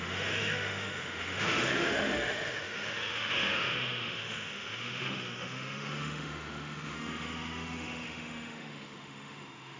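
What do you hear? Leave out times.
Toyota LN106 Hilux pickup's diesel engine revving and pulling away, its pitch rising and falling with the throttle.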